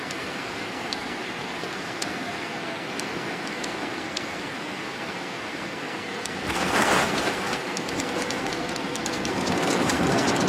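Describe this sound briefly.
Cabin noise of a Boeing 787-8 landing, with its Rolls-Royce engines.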